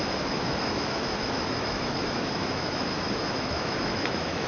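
Steady, even rushing noise of the storm outdoors, with a thin, steady high whine over it that stops near the end.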